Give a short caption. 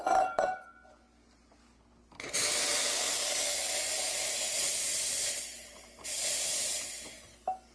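La Spaziale S1 Vivaldi II espresso machine's steam wand purged in two loud hissing blasts.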